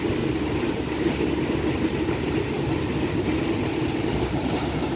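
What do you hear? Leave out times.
Water gushing at full flow from an electric pump station's outlet pipe and churning through a muddy channel: a steady, heavy rushing with no breaks.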